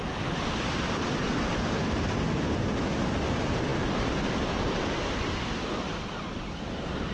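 Ocean surf breaking and washing up a sandy beach, a steady rushing that swells a little midway, with wind buffeting the microphone.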